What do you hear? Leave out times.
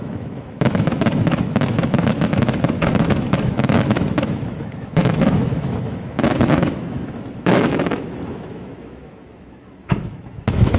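Fireworks display.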